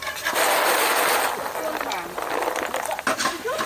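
Roasted coffee beans rustling and sliding over a woven bamboo tray as it is tipped and handled. There is a loud rustle about half a second in, then quieter shuffling and a sharp click near the end.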